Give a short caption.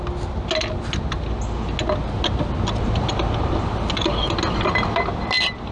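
Hammer knocking on the connecting rods and pistons of a 3.1L V6 engine block to drive them out: a string of irregular sharp metallic clinks and knocks, a few of them ringing briefly.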